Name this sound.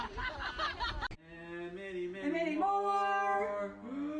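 voice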